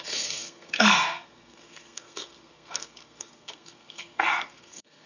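Close mouth sounds of eating a chicken wing in hot sauce: biting and chewing in a few short, separate bursts, with a sharp click at the start.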